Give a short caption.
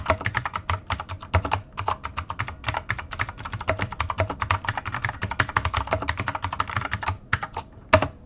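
Fast typing on a cheap Lingbao tenkeyless mechanical keyboard with clicky Gateron Blue switches: a dense, continuous clatter of key clicks.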